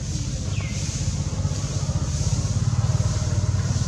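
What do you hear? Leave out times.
Steady low rumble like a running engine.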